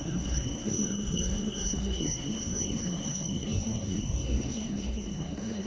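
Steady background noise: a low rumble with faint, steady high-pitched tones above it, a little louder during this stretch.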